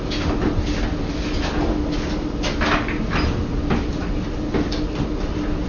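Footsteps on a concrete floor and a plywood door being pushed open, with scattered knocks and scrapes, under a faint steady hum.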